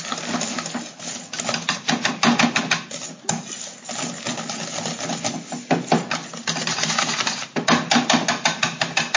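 Wire balloon whisk beating a thick mascarpone cream in a stainless steel bowl: rapid rhythmic clicking and scraping of the wires against the metal, getting louder and sharper near the end.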